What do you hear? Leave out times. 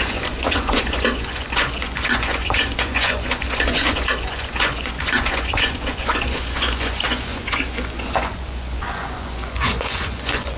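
Close-miked eating sounds: bites and chewing of crispy fried pork (kkwobaro), a dense run of short crunches and wet chewing, louder in a few clusters.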